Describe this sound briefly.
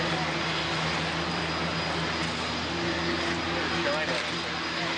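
A piston aircraft engine running steadily.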